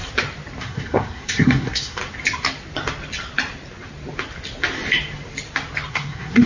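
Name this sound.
chewing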